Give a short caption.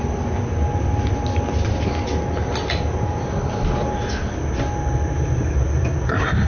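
Steady low indoor hum with a faint high whine over it, broken by a few short knocks.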